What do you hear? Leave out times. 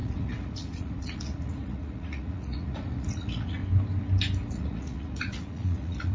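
Close-miked wet mouth sounds of eating spicy chicken feet by hand: irregular smacks, sucking and slurping clicks as the meat and sauce are sucked off the bones and fingers, over a steady low hum.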